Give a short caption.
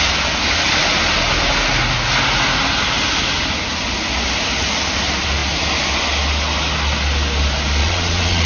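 Road traffic on a rain-soaked street: a steady hiss of tyres on wet tarmac and rain.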